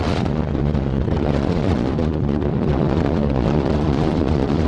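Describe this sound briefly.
Steady rushing wind buffeting the microphone, with a firefighting helicopter's rotor and engine running overhead beneath it.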